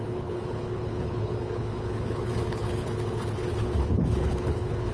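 Steady low hum of room noise, with one short sound sliding in pitch about four seconds in, the loudest moment.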